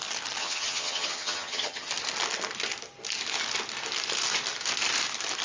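Clear plastic bag of model-kit sprues crinkling as it is handled and turned over, with a brief lull about halfway.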